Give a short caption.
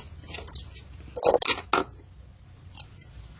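Handling at a sewing machine while fabric is positioned under the presser foot.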